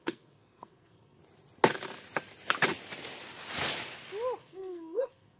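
A dodos, the chisel-bladed oil palm harvesting tool, chopping into a palm's frond or bunch stalks. There is one sharp crack about one and a half seconds in, then a few quicker knocks and a rustling swish.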